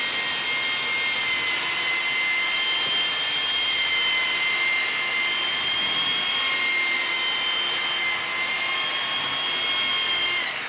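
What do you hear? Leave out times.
Handheld electric polisher with a round pad running with a high, steady whine as it buffs glass.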